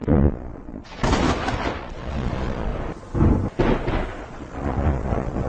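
Thunder: a rolling rumble broken by loud sudden claps about half a second, a second and a half, and three seconds in.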